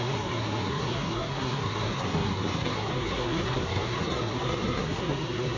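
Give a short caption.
1999 Ford Explorer's 4.0L SOHC V6 idling steadily, heard up close under the open hood. It has the rough idle that the owner traces to a vacuum leak.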